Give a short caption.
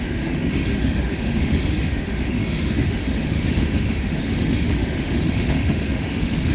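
Cars of a long empty ore train rolling past on the track: a steady rumble with faint repeated wheel clicks.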